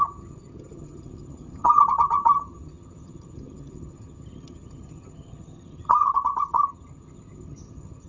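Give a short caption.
Zebra dove (perkutut) singing.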